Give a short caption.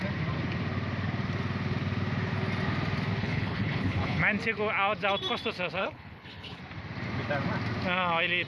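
Steady running and road noise of a moving auto-rickshaw, heard from inside.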